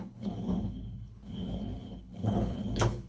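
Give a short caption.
Small wooden toy car on wooden wheels with peg axles being rolled across a plastic cutting mat, making a continuous rolling rumble. A few light taps and clicks come first, as it is handled and set down.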